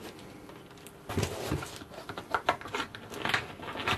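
A large cardboard box being handled and lifted, its cardboard rubbing and rustling with irregular small knocks and scrapes that start about a second in.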